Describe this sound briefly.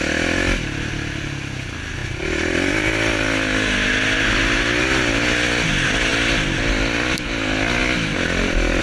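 Off-road dirt bike engine rising and falling in pitch as the throttle is worked on a rough trail, with clatter and a few sharp knocks from the bumpy ground.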